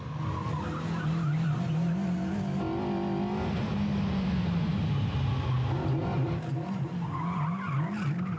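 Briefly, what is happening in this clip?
1964 Honda S600 powered by a 1000cc Honda CBR RR inline-four motorcycle engine, driven hard through an autocross course.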